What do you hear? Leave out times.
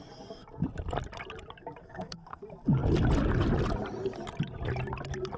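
Scuba diver breathing through a regulator underwater.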